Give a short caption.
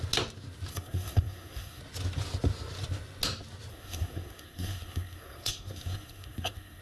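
Plastic snap clips of a Lenovo Ideapad screen bezel clicking loose one after another as the frame is pried off the display by hand and with a plastic pry pick.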